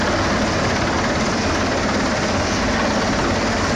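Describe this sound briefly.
Irish Coast Guard search-and-rescue helicopter hovering close overhead: a loud, steady din of rotor and engine noise that does not let up.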